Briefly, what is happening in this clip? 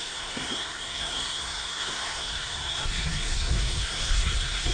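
Cordless drill running under load, boring a long, dull paddle bit through a wooden dock piling, its motor whining steadily.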